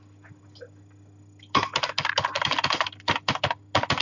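Rapid typing on a computer keyboard, a quick irregular run of key clicks that starts about two seconds in, after a near-silent start with a faint low hum.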